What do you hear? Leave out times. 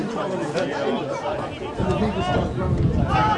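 Indistinct chatter: several voices talking over one another, the spectators near the camera.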